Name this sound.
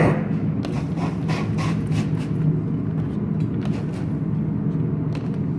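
spray bottle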